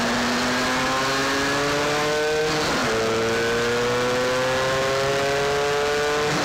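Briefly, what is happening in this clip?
MZ 250 two-stroke single-cylinder racing motorcycle engine at full throttle heard from on board: the pitch dips briefly.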